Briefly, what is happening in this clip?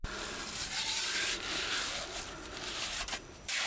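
Trowel scraping and turning damp, firm sand-and-white-cement mortar in a wheelbarrow.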